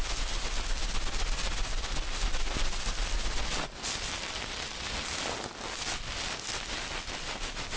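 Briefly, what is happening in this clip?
Fast ASMR ear-massage scratching and knocking on a microphone: a loud, dense run of rapid scratches and taps with a low rumble.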